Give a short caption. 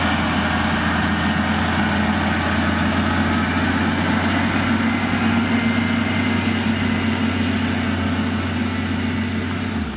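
John Deere 9630T track tractor's diesel engine running steadily under load while pulling a tillage implement, loud and close.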